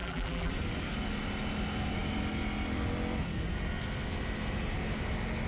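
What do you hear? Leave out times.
Dual-sport motorcycle engine running under way on a gravel road.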